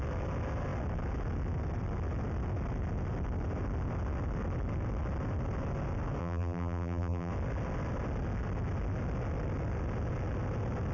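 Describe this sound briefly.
Oreca FLM09 LMPC prototype's Chevrolet V8 at racing speed, its pitch climbing and dropping repeatedly through gearchanges and corners, under a loud rush of wind buffeting the open-cockpit onboard microphone.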